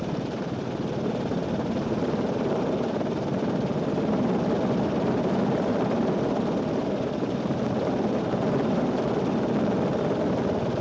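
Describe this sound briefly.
AgustaWestland AW101 helicopter hovering alongside a ship: loud, steady rotor and turbine noise with a low hum underneath.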